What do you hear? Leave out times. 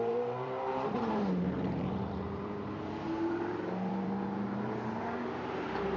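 High-revving supercar engines, among them a Ferrari 430 Scuderia's V8, accelerating hard. The pitch climbs and drops again and again as they shift up through the gears.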